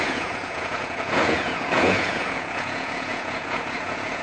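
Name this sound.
motorcycle engine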